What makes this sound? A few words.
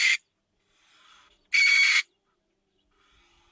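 weasel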